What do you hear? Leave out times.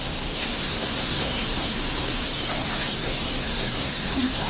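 Shrimp rolls sizzling on a hot tabletop grill plate: a steady hiss with a few small crackles.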